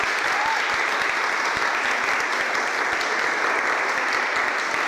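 An audience applauding: many people clapping at once, loud and steady.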